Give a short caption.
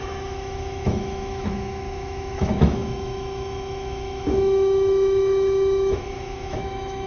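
Geka 50-tonne hydraulic ironworker running, its pump motor giving a steady hum with a clear tone, broken by scattered sharp clicks and knocks of steel and tooling being handled.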